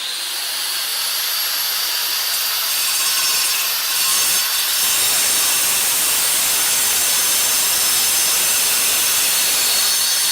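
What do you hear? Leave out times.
Hikoki angle grinder cutting a notch into a paving slab.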